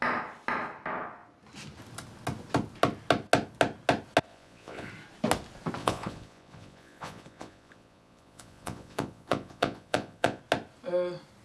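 Hammer blows in two runs of about eight quick strokes each, roughly three or four a second, with a few scattered knocks between the runs.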